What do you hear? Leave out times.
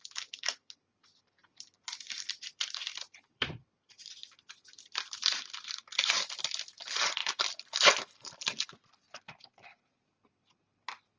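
Plastic shrink wrap and packaging on a sealed trading-card box being cut with scissors and torn open, crinkling and tearing in irregular bursts with short pauses between them.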